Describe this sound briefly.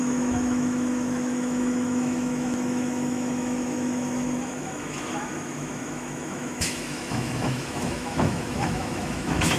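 Automatic weighing liquid-filling machine running.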